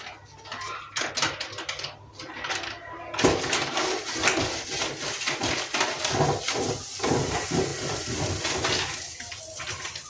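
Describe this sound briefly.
Bread and sucuk being handled on an electric toast press, with small knocks and clicks.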